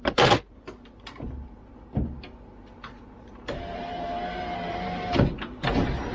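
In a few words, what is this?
power window motor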